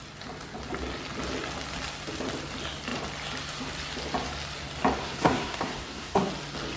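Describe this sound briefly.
Chopped spring onions, garlic, curry leaves and green chillies sizzling in hot oil in a non-stick kadhai as a spatula stirs them, with a few short knocks of the spatula against the pan.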